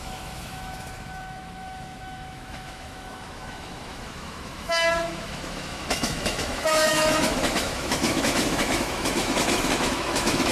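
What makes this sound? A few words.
train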